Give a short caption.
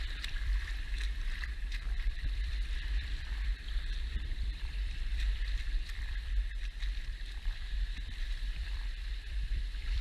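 Shallow lagoon water lapping and washing over sand at the water's edge, with a constant low rumble and a steady hiss.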